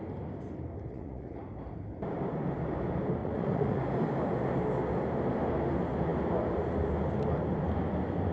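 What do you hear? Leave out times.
Steady running rumble of a Keisei Skyliner express train heard from inside the car.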